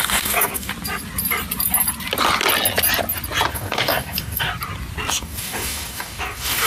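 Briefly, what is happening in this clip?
A German shepherd mouthing and chewing a hard plastic baby toy: scattered sharp clicks and cracks of plastic over a steady low rumble.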